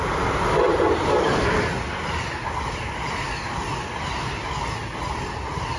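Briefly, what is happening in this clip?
Amtrak passenger train passing close at speed.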